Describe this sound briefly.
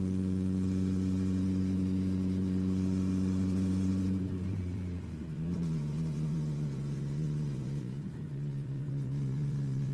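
Kawasaki Z900RS inline-four engine through its stock exhaust, running under way on the road.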